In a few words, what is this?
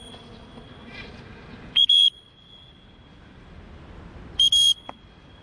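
whistle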